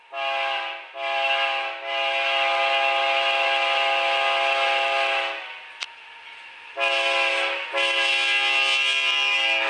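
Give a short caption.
Multi-chime air horn of an approaching Ferromex diesel locomotive sounding a series of blasts: two long, a short and a long, the standard grade-crossing warning.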